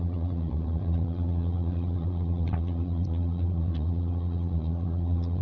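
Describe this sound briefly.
Road and engine noise heard inside the cabin of a moving car: a steady low rumble.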